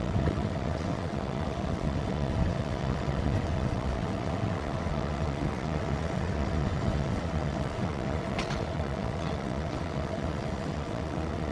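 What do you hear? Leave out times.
EMD 645 diesel engines of Bessemer & Lake Erie SD38AC locomotives running, a steady low engine sound with a steady whine over it. A few sharp clicks stand out along the way.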